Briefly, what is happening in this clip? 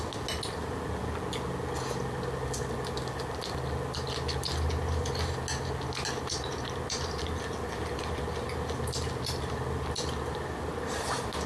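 Close-miked eating: crunchy chewing of green papaya salad with pig's ear and shrimp, with many short sharp clicks and crunches from chewing and chopsticks over a steady low hum.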